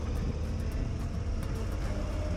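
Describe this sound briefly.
Adventure motorcycle engine running at a steady, low riding speed, with wind rumbling on the helmet-mounted microphone.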